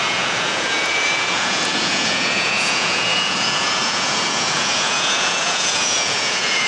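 Jet airliner engines running nearby, a steady rushing noise with a high whine that slides up in pitch and then back down near the end.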